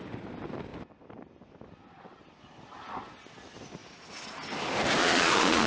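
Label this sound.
jet engine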